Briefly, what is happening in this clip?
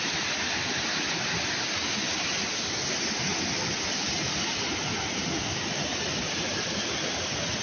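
Creek water pouring over a rock ledge in a small waterfall: a steady rush with little low rumble.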